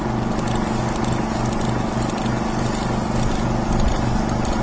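Steady hiss with a low hum underneath.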